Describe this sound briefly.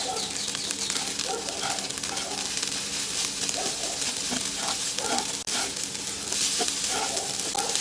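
Fried rice with mixed vegetables sizzling in a nonstick wok while a spatula stirs and scrapes it, giving many short scraping strokes over a steady sizzle.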